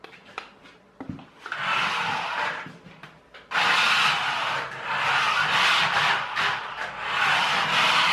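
Radio-controlled toy pickup truck (a converted friction-powered toy) driving on a hard floor, its small electric motor, plastic gears and wheels running. There are a few light clicks at first, a short run about a second in, then a loud continuous run from about three and a half seconds in.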